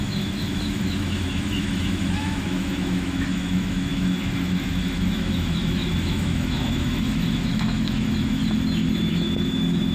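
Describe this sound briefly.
Steady outdoor background.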